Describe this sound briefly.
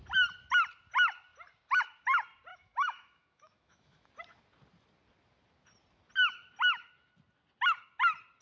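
Dog barking excitedly in play: about fifteen short, high-pitched barks in quick runs of two to four.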